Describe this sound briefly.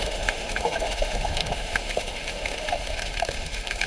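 Underwater ambience picked up by a submerged camera: a steady, muffled wash of moving water with many scattered faint clicks.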